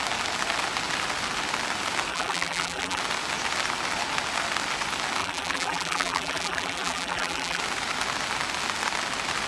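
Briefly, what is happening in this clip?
Steady, even rain-like hiss that does not change in level.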